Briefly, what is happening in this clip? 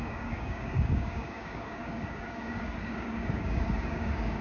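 GL-class diesel freight locomotive approaching: its engine drone grows steadily louder as it draws near.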